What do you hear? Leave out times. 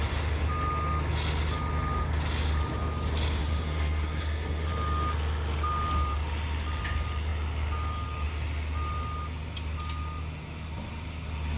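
Cat 304E2 mini excavator's diesel engine running steadily.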